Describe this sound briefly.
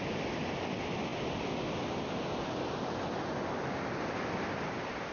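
Small sea waves breaking on a sandy beach.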